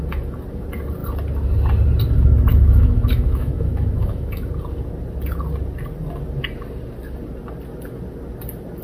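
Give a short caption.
A person chewing and biting crispy fried chicken, with many small crunches and mouth clicks.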